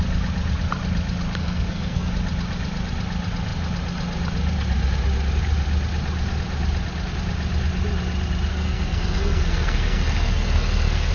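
Maruti Suzuki Alto's small three-cylinder petrol engine running at low revs as the car creeps forward in first gear: a steady low hum that grows a little louder in the last few seconds.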